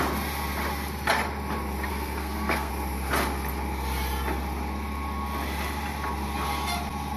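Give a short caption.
Hitachi EX120 long-reach excavator's diesel engine running steadily under hydraulic load while the boom and bucket dig mud out of a ditch. A few short, sharp knocks of the bucket and linkage stand out over the engine.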